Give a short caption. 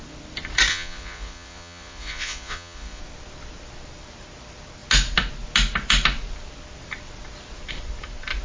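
Scattered light metallic clicks and taps from a torque wrench and socket as the oil drain plug on a BMW K1300S sump is tightened.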